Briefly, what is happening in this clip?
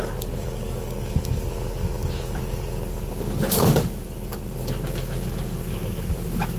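Engine idling steadily as a 2014 Nissan 370Z rolls down the steel loading ramps of a car-hauler trailer.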